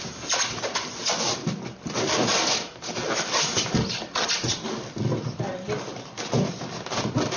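Irregular rubbing, scraping and knocking of a large cardboard box lid being tugged at and shifted on a table. The lid won't come off because tape holds it down.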